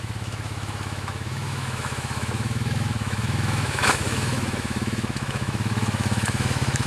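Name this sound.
ATV engine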